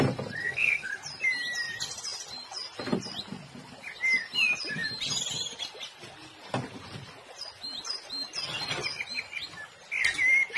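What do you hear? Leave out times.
Small birds chirping again and again, over scattered knocks and rattles from handling and screwing down a plastic TV back cover.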